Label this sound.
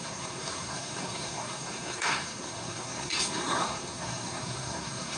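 spatula on wok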